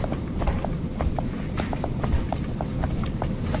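Stylus pen tapping and clicking on a tablet screen during handwriting: an irregular run of light clicks, several a second, over a low background hum.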